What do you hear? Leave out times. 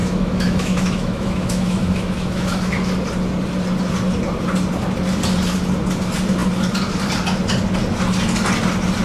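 Tram running along its track: a steady low hum with repeated knocks and rattles from the wheels on the rails.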